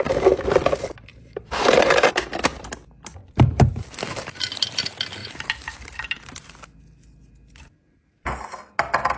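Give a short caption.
Plastic snack wrappers crinkling and rustling, with many light clicks and taps as individually wrapped snacks are dropped into a clear plastic storage bin.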